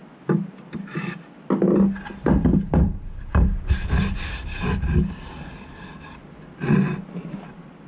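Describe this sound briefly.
A small metal hand tool scraping and scratching on a pine board, with irregular knocks and taps of wood on the workbench.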